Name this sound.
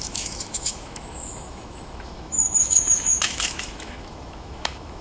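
bird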